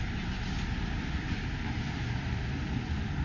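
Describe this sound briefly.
City street traffic.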